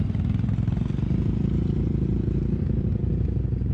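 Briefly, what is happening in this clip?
ATV engine running steadily for the whole stretch.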